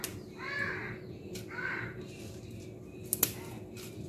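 A crow cawing twice, about a second apart, followed by two sharp clicks in quick succession.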